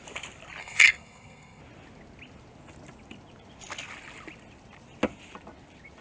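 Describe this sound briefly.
A hooked flathead splashing at the surface beside a kayak, with short bursts of splashing and a few small clicks of handled fishing gear.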